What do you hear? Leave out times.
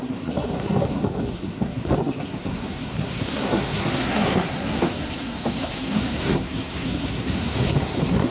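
A steam-hauled passenger train running along the track, heard from an open coach window: the wheels clack and knock over the rail joints against a steady rush of wind and running noise.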